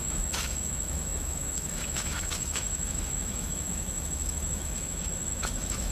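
Scattered sharp crackles and pops from a wood fire heating a bamboo tube of chicken soup, over a steady high-pitched insect drone and a faint low rumble.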